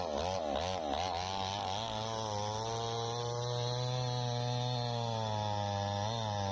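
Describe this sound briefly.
Small two-stroke chainsaw running under load while it cuts through a large sengon log, its engine pitch rising and dipping as the chain bites into the wood.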